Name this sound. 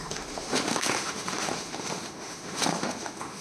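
cardboard packaging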